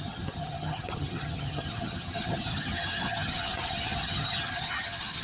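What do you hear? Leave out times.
LMS Stanier Black Five steam locomotive 44932 running slowly past a platform, its cylinder drain cocks hissing steam.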